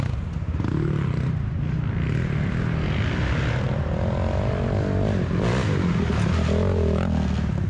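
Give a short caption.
ATV engine revving hard.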